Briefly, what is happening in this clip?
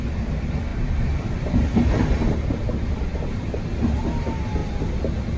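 Running noise of a moving passenger train heard from inside the coach: a steady rumble of wheels on the rails and car body.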